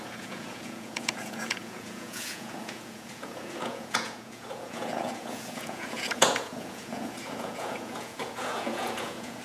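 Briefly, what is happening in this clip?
Kitten purring steadily while being stroked, with scattered scratching and handling noises and a few sharp clicks.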